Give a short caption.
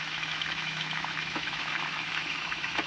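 Whole yellowfin tuna deep-frying in hot oil in a large aluminium wok.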